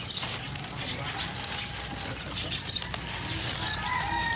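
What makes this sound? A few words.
rooster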